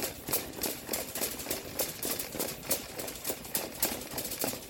Sound effects > Objects / House appliances
Shopping cart wheels rolling. Recorded at Lowe's.